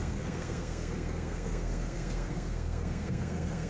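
Motor boat under way at cruising speed: a steady low engine drone heard from inside the cabin, with the rush of wind and water over it.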